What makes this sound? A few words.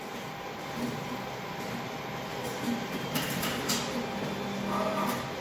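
ATM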